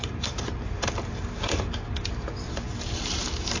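Fingers pressing a vinyl overlay down onto a raised grille letter, making scattered light clicks and taps. Near the end comes a soft hiss as the transfer tape is peeled off the applied vinyl.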